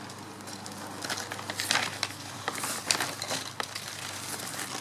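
Plastic sack of white peat crinkling and rustling as a hand digs in and scoops peat out, in irregular rustles and crackles.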